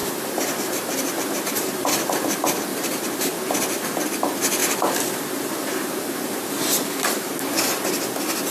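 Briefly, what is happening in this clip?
Pencil scratching on paper in continuous writing strokes, with a few small sharper ticks, over a steady low room hum.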